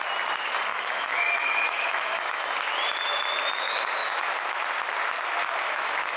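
Indoor audience applauding steadily, a dense patter of clapping, with a few high drawn-out whistles, one rising about two and a half seconds in.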